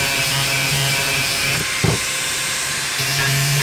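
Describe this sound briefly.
Angle grinder with a thin cutting disc cutting through the metal bracket of a stock motorcycle tail, the motor running at full speed.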